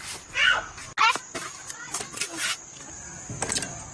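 A cleaver knocking on a wooden chopping board in short, irregular strokes as tomatoes are cut. Three short, sharp, high-pitched calls of uncertain source are the loudest sounds, all in the first second or so.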